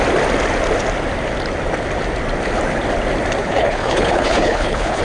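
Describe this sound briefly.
Turbulent water rushing through a dam tailrace as a steady rush of churning outflow from a large flood release.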